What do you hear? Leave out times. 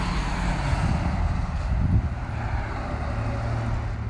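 Road traffic.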